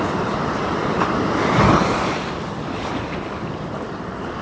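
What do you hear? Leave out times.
Ocean surf washing in, with wind buffeting the phone's microphone.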